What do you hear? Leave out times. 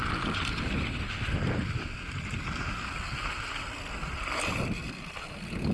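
Mountain bike riding downhill: wind rushing over the microphone and tyres running on the trail, with a few sharp knocks from the bike.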